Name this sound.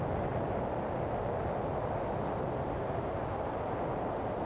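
aircraft engine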